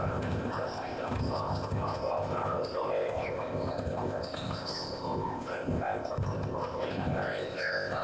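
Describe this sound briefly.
Basketball being dribbled and bounced on a hardwood gym floor during live play, with spectators' and players' voices.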